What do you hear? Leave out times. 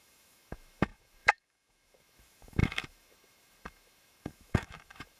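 Irregular knocks and clicks, sharp ones mixed with duller thuds, picked up through a waterproof camera housing sitting underwater on a river's gravel bed.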